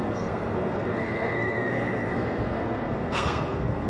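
Steady rushing noise of a busy station concourse. A faint, thin, high squeal comes in about a second in and lasts under two seconds.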